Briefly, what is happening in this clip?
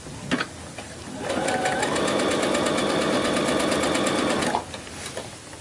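Symphony sewing machine stitching a shoulder seam through three layers of shirt cotton.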